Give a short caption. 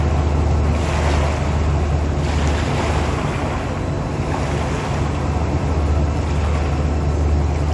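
Steady low engine drone under wind buffeting the microphone, the wind coming and going in gusts.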